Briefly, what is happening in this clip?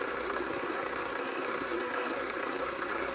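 Machine spindle running steadily with a small twist drill cutting a port hole into a brass steam-engine cylinder block.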